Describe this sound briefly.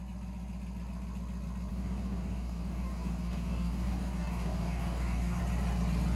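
A straight-piped C5 Corvette Z06's LS6 V8, exhausting through the rear bumper, idling with a deep steady note that grows louder as the exhaust exits come close.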